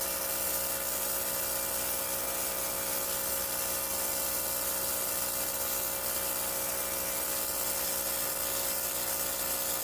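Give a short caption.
Small airbrush compressor running with a steady motor hum while air hisses out of the airbrush as it sprays temporary colour.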